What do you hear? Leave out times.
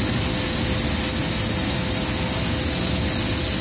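Compressed-air gravity-feed paint spray gun hissing steadily as car body panels are sprayed.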